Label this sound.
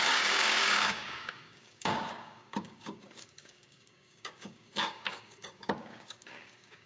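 reciprocating saw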